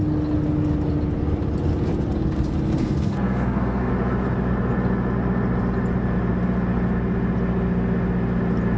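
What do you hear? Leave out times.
Turbo Aries wagon's engine running while towing a loaded trailer.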